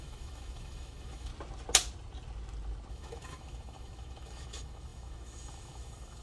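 Gravy simmering faintly in a skillet as water is poured in from a plastic bottle, over a low steady hum. A single sharp knock about one and a half seconds in is the loudest moment, with softer taps later as a slotted spatula goes into the pan.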